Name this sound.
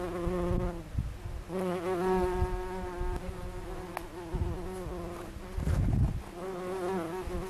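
bumblebee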